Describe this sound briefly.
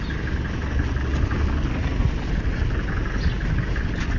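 Wind rumbling on the microphone of a camera carried on a moving bicycle, over a steady road and tyre noise.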